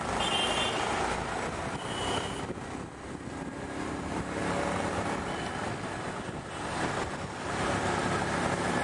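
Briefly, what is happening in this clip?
Road traffic noise: vehicle engines running close by.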